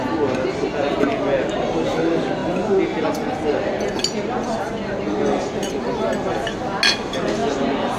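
Metal forks clinking and scraping against ceramic plates, a few scattered clinks with one louder, sharper one about six and a half seconds in, over background chatter.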